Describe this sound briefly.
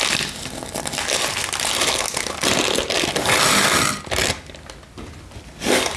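Small plastic packets crinkling and tearing as they are opened and squeezed empty.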